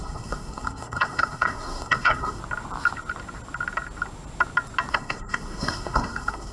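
Pen writing on a surface: a run of irregular small ticks and scratches.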